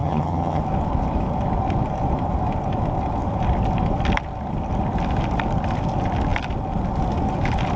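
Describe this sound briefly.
Steady wind and tyre noise of a bicycle ride on an asphalt cycle path, picked up by a bike-mounted camera, with scattered small clicks and rattles.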